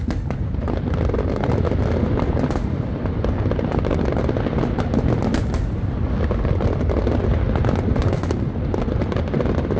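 Fireworks display going off: a dense, continuous barrage of sharp bangs and pops in quick succession over a steady low rumble.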